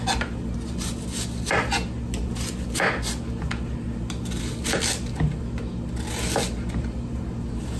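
Kitchen knife slicing through an onion onto a cutting board: about five sharp knocks as the blade meets the board, spaced a second or two apart.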